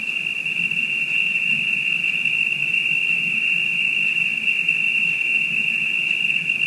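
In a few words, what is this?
cricket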